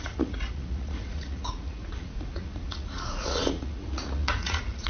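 Close-up eating sounds: a metal spoon clicking and scraping against a ceramic plate while the coconut-milk kolak broth is scooped up, with chewing and a longer slurp from the spoon about three and a half seconds in.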